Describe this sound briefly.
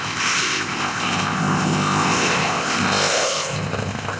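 Enduro motorcycle engines revving up and down as several bikes ride past one after another, the pitch rising and falling with each throttle change.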